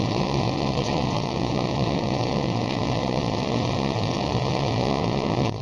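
Truck-mounted loader crane's engine running steadily with a constant low hum as the crane lifts a heavy load; the sound drops a little in level near the end.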